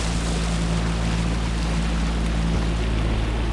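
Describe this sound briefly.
A boat's engine running steadily, with wind and water noise over it.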